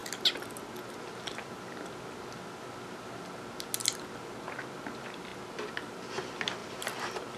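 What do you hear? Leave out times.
Close-miked chewing of a mouthful of sesame-topped baked roll with the mouth closed: soft wet mouth clicks and light crunches.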